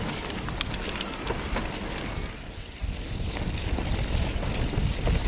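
Mountain bike tyres rolling fast over a wet gravel trail, with scattered clicks of grit and small stones. Wind buffets the camera's microphone, and its low rumble grows stronger about three seconds in.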